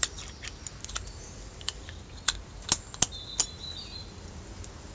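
A dozen or so small, sharp clicks and taps at irregular intervals as the metal Gunson Colortune spark plug is handled, ready to be fitted into the cylinder head of an engine that is not running.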